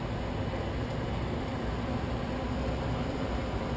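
Steady noise in a private jet's cockpit during the approach to land: a rushing of air and engines with a faint low hum.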